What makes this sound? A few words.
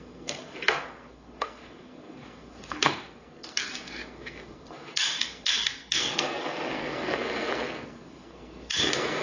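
hair dryer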